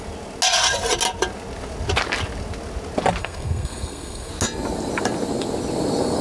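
Metal pots and cookware clanking as they are set down, then one sharp click about four seconds in as a canister camping stove is lit, followed by the stove burning with a steady hiss.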